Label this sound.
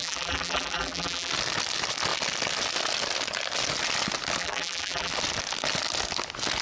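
plastic bag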